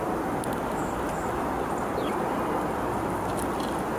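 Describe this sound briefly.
Outdoor ambience with a steady low background rumble and hum. Faint, scattered high clicks and a few short bird chirps come through it.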